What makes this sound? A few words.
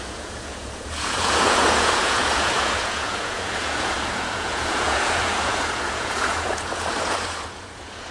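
sea waves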